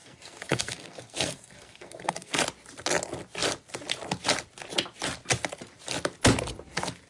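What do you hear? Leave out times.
Hands pressing slime. First a crumbly, grainy slime gives a dense run of crackles.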